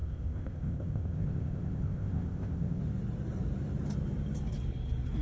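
Land Rover Discovery 2 Td5's five-cylinder turbodiesel engine running steadily at low speed as it drives a rough off-road track, heard from the cabin as a deep rumble. A few light knocks come near the end.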